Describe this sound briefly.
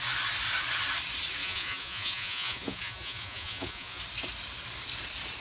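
Garden hose spray nozzle on a gentle setting, spraying water over an engine bay and rinsing off degreaser. A steady hiss of spray with water splashing on plastic, and a few faint clicks.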